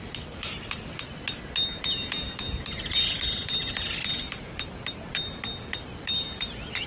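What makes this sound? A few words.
hammer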